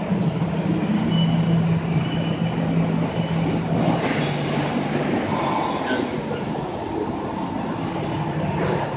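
Rubber tire-tread extrusion line running: steady loud machinery noise with a low hum, and short high-pitched squeals now and then.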